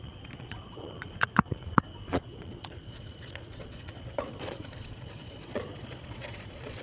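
Bicycle rolling over a rough unpaved track, with tyre noise and rattling. A few loud sharp knocks come about one and a half seconds in, and a steady high tone runs underneath.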